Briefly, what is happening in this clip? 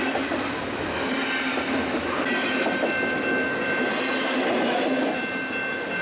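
Long freight train of autorack and double-stack well cars passing close by, a loud steady rolling rumble with repeated clicking of the wheels.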